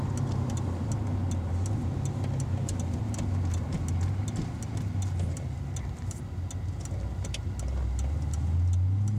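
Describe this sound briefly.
Holden Commodore SS V8 heard from inside the cabin, running steadily at low revs.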